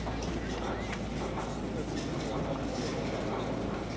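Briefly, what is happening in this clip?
Detachable high-speed quad chairlift terminal running: a steady machinery hum with clattering and sharp clicks as chairs roll slowly through the station.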